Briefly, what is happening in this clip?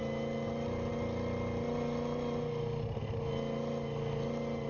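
Packard 356-cubic-inch straight-eight flathead engine running under load, heard from the open cockpit. Its revs climb and fall repeatedly, with a few sudden drops in pitch.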